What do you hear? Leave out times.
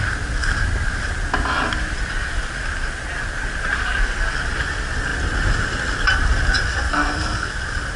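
Steady running noise aboard a fishing boat at sea: a low rumble under a steady high hum, with a few light clicks and knocks scattered through.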